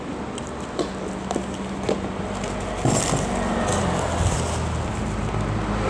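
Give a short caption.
Cardboard phone box and bubble-wrap packaging being handled: a few sharp clicks.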